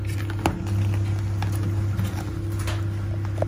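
Young puppies scrambling about in padded fabric pet beds: scattered light taps and scuffles of small paws, with one sharper tap near the start. A steady low hum runs underneath.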